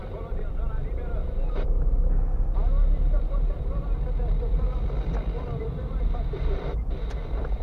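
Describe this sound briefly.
Car cabin noise while driving slowly: a steady low rumble of engine and road, with indistinct voice-like sounds over it.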